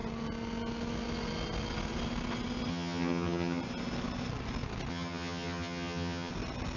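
Racing saloon's engine held at full throttle, heard from inside the car, its pitch rising slowly as the car accelerates hard in a high gear, over heavy wind and road rush.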